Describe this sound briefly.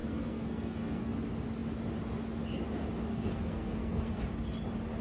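R46 subway car riding on the Q line, heard from inside the car.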